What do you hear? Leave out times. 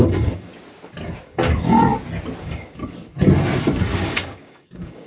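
Pig grunting repeatedly.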